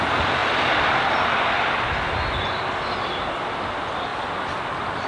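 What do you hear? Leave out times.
Outdoor ambience with a steady hiss.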